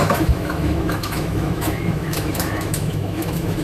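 Scattered light clicks and rustles of a plastic candy-kit tray and wrappers being handled on a countertop, with one soft thump about half a second in.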